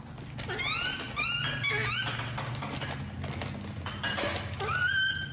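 Baby monkey giving high, squeaky calls, each sweeping upward in pitch: a quick run of them about a second in and a few more near the end. Light clicks and crinkles come from the plastic bread bag it is handling.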